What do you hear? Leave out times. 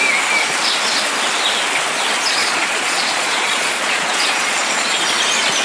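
Nature ambience.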